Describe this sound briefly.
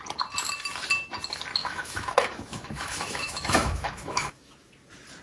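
Two Welsh corgis eating dry kibble from ceramic bowls: irregular crunching and chewing, with kibble clinking against the bowls.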